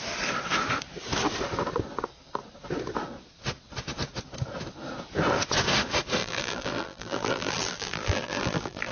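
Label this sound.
handling noise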